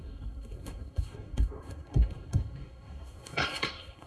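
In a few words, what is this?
dog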